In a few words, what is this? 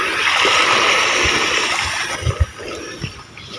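irrigation water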